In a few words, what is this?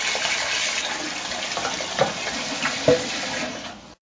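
water tap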